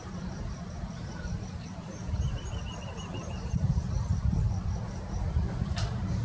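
Outdoor ambience: a steady low rumble, with faint rapid high-pitched chirps repeating and a short trill about two seconds in, then a single sharp click near the end.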